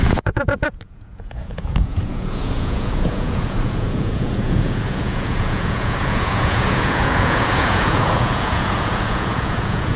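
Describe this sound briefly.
Traffic noise from a busy city road, with wind on the camera microphone.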